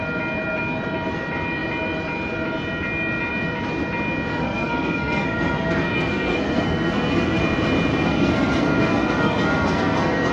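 Union Pacific manifest freight train's cars rolling through a grade crossing, wheels rumbling and clattering on the rails, growing louder about three and a half seconds in. Under it the crossing's WCH Type 1 bells ring steadily.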